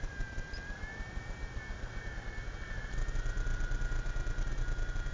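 Radio-controlled model helicopter flying overhead: a steady high whine that wavers slightly in pitch, over a rapid low pulsing noise.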